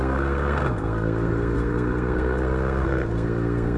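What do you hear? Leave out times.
Motorcycle engine pulling up through the revs.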